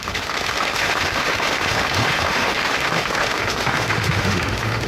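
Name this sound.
group shout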